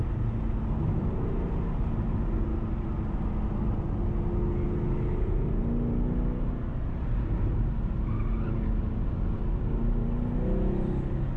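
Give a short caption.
Car engine pulling through the gears on a winding road, its pitch repeatedly rising under acceleration and dropping as it shifts or lifts off, over a steady rumble of road and tyre noise.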